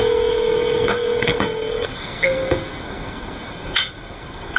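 Telephone ringback tone from a smartphone: one steady ring lasting about two seconds, followed by a short blip and a few sharp handling clicks.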